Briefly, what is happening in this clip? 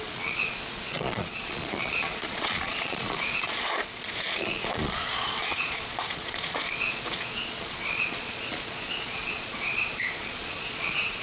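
Frogs calling at night.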